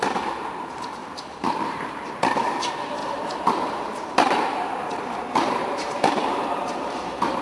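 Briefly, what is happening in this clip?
Tennis rally on an indoor hard court.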